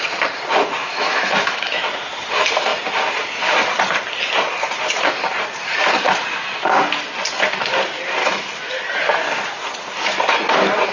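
Hands kneading oiled bread dough in a plastic bowl: irregular soft squishing and patting, with a few sharp knocks, the loudest about six and a half seconds in and again about ten seconds in.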